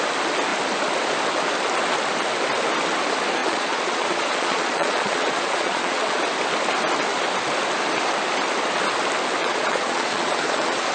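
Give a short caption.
Shallow, fast-flowing river running over a stony bed.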